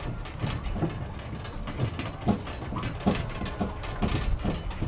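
DOTTO road train driving, with the trailer carriages rattling and knocking irregularly over a steady low running rumble.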